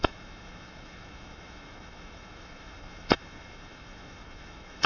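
Three sharp, isolated clicks over a faint hiss, the second one the loudest: a small precision Phillips screwdriver's metal tip clicking on the tiny screws of an iPod Touch's metal retainer board as they are taken out.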